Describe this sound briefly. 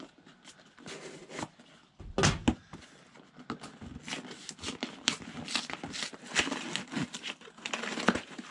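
Cardboard box being opened by hand: irregular crinkling, tearing and scraping of cardboard and packaging, with a few sharper snaps.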